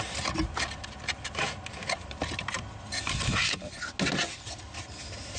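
Plastic clicks, rattles and scraping as a BMW GM5 body control module is worked out of its plastic cradle, with a louder scrape about three and a half seconds in.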